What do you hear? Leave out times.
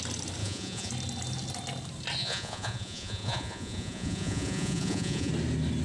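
Water poured from a plastic bottle into a stainless steel mixer-grinder jar, with clicks and knocks of the bottle and jar being handled.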